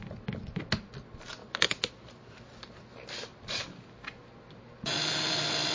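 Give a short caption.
Electric drill boring holes through a clear plastic lid.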